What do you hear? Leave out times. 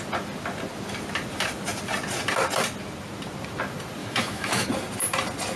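Irregular clicks, small metallic knocks and scrapes of a long hand screwdriver undoing the mounting screws on the black metal modules of an autopilot computer rack.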